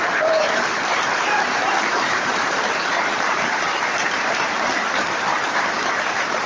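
A large audience applauding, with steady, continuous clapping.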